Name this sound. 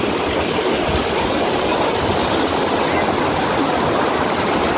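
stream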